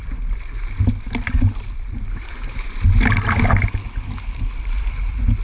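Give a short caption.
Small sea waves washing and splashing over rocks at the waterline, heard right at the water, with a low rumble, irregular sloshes and sharp knocks and louder surges coming and going.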